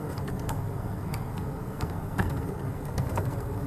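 Keystrokes on a computer keyboard as a name is typed, irregular clicks over a low steady hum.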